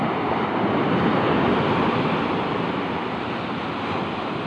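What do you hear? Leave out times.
Ocean surf breaking on a sandy beach.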